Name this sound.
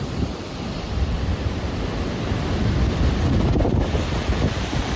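ocean waves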